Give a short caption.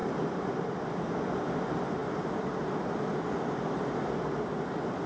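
Steady cabin noise of a McDonnell Douglas MD-88 airliner cruising at 33,000 feet: the constant rush of airflow over the fuselage and the drone of its twin rear-mounted engines, an even roar with a steady hum in it that never changes.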